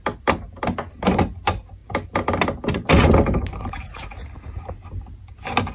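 Fingers working plastic parts inside a Keurig's top assembly, trying to slide back the tight clamp on the rubber water tube: a run of small clicks and taps, with one louder sharp thunk about two and a half seconds in.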